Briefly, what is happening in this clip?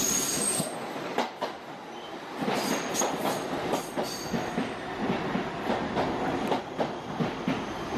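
New York City subway train of R68-series cars pulling into a station, wheels clacking over rail joints with a steady rumble.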